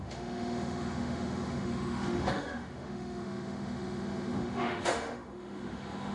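A vehicle engine running at a steady pitch, played from a television's speakers and picked up in the room, with two brief sharp noises partway through.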